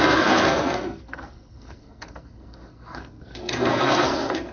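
Electric domestic sewing machine stitching in two short runs: one of about two seconds at the start, and a second shorter run about three and a half seconds in. It is sewing a pinned waistband seam onto a pair of pants.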